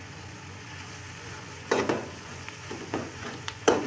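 Shredded cabbage, carrots and peppers frying in oil in a large metal pot, with a steady hiss. From about two seconds in, a perforated metal spoon stirs through them, scraping the pot several times.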